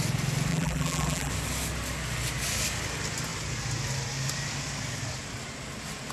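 A motor vehicle's engine running close by on the street, a steady low rumble that fades away about five seconds in. A few faint clicks sound over it.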